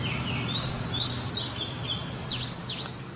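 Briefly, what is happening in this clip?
Wild songbirds calling in tree canopy: a busy run of quick, high chirps and sharply falling whistled notes.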